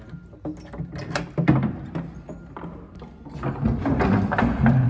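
Keys and a padlock clicking and clinking as the lock is taken off the metal hasp of old wooden double doors. A louder, wavering sound sets in about three and a half seconds in as the doors are opened.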